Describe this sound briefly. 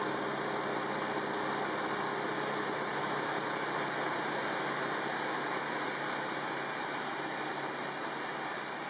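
Steady drone of a T-28D Trojan's Wright R-1820 nine-cylinder radial engine, with wind noise, heard from inside the cockpit in flight.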